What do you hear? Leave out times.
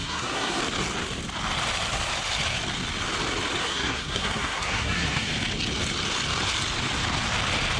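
Wind rushing over a moving action camera's microphone during a fast descent on snow skates, mixed with the scraping hiss of the skates carving the snow.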